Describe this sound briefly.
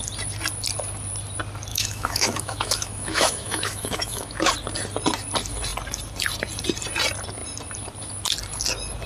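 Close-miked chewing of curry and rice eaten by hand, with frequent irregular sharp mouth clicks and smacks, over a steady low hum.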